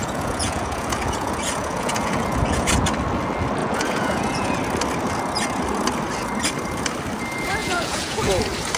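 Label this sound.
road traffic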